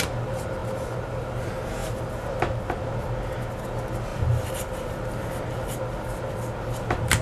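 Trading cards being handled and flipped through, faint sliding and rubbing with a few light clicks, over a steady low hum.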